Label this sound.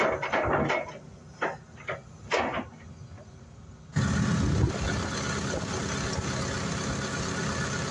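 diesel engine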